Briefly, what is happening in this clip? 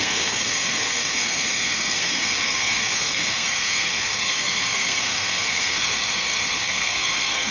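Steady hiss of compressed air venting through the opened bogie isolating cock of a WAP4 locomotive's air brake. The brake cylinders are exhausting and the brake is releasing, the piston slowly drawing back in.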